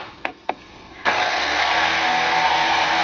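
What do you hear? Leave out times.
Electric drill boring a hole through a motorcycle's sheet-metal mudguard.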